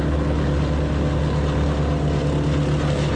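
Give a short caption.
An engine running steadily under load.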